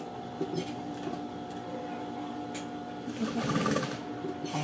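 Electric sewing machine running steadily, stitching strips of knit fabric, with a brief rustle about three and a half seconds in.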